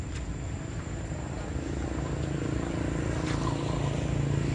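A motor vehicle's engine running nearby, a steady low hum that grows louder from about two seconds in.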